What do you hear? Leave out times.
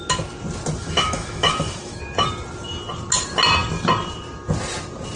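A metal fork scraping and clinking against a glass mixing bowl in an irregular rhythm as wet biscuit dough is worked into flour.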